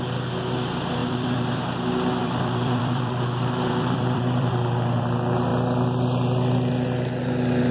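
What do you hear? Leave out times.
Scag Tiger Cat II 52-inch zero-turn mower running at mowing speed with its blades engaged: a steady engine drone with an even hum.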